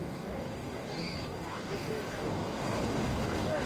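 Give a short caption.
Surf washing on the beach with wind buffeting the microphone, under faint distant voices.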